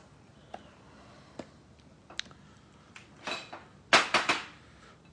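Trading cards and hard plastic card holders handled on a tabletop: scattered light plastic clicks and taps with a brief rustle, then a louder cluster of three or four quick clacks about four seconds in.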